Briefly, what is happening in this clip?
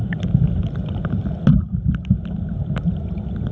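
Muffled underwater rumble and gurgle of river water against a submerged camera, with scattered sharp clicks.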